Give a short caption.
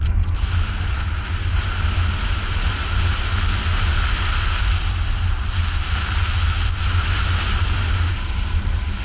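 Rushing air on a GoPro HERO4 Black's microphone in paragliding flight.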